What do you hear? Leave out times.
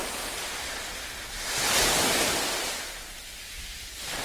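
Sea surf washing onto a beach.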